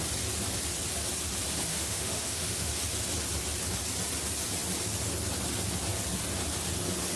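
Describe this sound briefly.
Steady running noise heard inside the cab of a moving steam locomotive: a continuous loud rush of fire, steam and wheels on rail, with a low hum under it.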